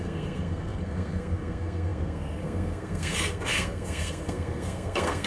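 Fingers turning a bajra roti around on a hot iron tawa, making a few short scraping rustles about halfway through, over a steady low hum.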